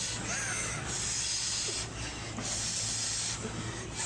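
A man breathing forcefully through his teeth while straining to press a heavy barbell: two long hissing breaths of about a second each. A brief sharp sound comes near the end.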